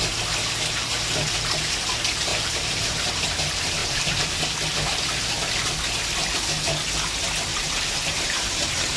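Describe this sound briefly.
Steady rain falling: a constant even hiss with scattered sharper taps of drops.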